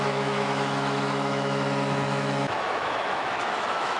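Arena goal horn blaring as one steady tone for under three seconds, then cutting off sharply, signalling a goal, over a loud, roaring arena crowd.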